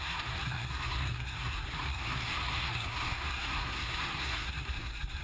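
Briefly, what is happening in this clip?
Mitsubishi Lancer Evo IX rally car's turbocharged four-cylinder driven hard, heard from a camera on the car's body with heavy wind rumble on the microphone.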